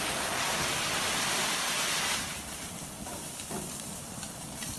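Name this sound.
sizzling food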